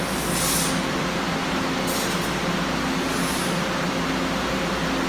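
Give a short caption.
Toronto subway train (Bombardier T1) pulling into an underground station: loud rumble of wheels on rail, with a falling whine from the drive as it slows.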